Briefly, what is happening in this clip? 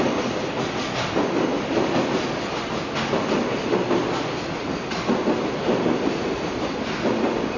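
JR West 117 series electric train moving slowly along a station platform: a steady rumble with repeated wheel clatter.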